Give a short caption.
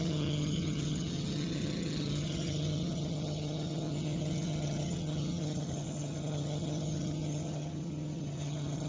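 Stihl KM 131R KombiMotor's small 4-MIX engine running steadily at an even pitch, driving a power scythe attachment.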